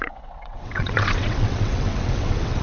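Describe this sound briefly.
Scattered knocks, flops and splashes as a freshly caught largemouth bass is handled over the deck of a bass boat.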